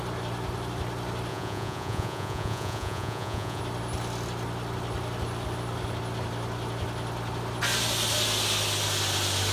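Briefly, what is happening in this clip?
A Farmall M tractor engine runs steadily, driving a Foley Belsaw circular sawmill blade.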